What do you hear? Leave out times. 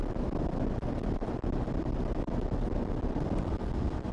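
Steady wind rush over a helmet-mounted camera at highway speed, with the Yamaha LC135's single-cylinder four-stroke engine running underneath.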